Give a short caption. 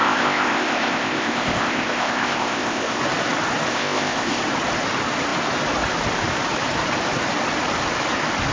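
Steady rush of a mountain stream running over rocks.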